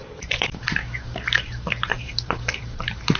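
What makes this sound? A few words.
cat lapping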